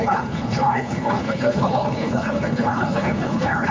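A pack of speedway midget race cars running slowly around the dirt oval, a steady low engine rumble, with the announcer's voice over the public-address speakers on top.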